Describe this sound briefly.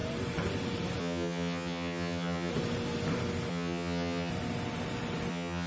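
Pneumatic (compressed-air) bucket vacuum cleaner running steadily while sucking up debris through its hose: a constant rush of air with a faint steady tone under it.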